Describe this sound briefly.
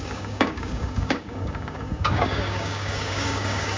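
Four sharp hammer taps on a large steel hub clamped in a lathe chuck, tapping it true in the chuck, over a steady low machine hum.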